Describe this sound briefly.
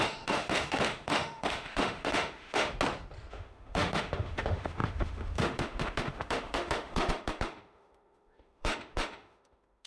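Rapid pistol gunfire during a practical-pistol stage run: fast strings of shots broken by short pauses while the shooters move between positions.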